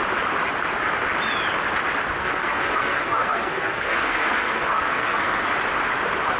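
A large flock of ducks calling all at once: a dense, steady chorus of overlapping quacks and chatter. Two short falling whistles stand out, about a second in and near the end.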